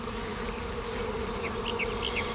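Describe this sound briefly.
Honeybees buzzing around a hive entrance, a steady hum.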